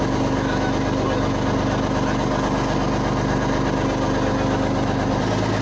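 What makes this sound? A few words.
boat engine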